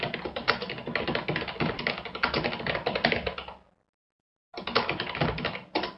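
Computer keyboard typing, fast runs of keystrokes picked up faintly by a headset microphone, in three stretches with dead silence between them.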